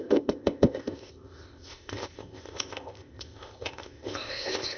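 Fingertips tapping and scraping against a mesh window screen: a quick run of clicks in the first second, then scattered taps, and a brief rustle near the end.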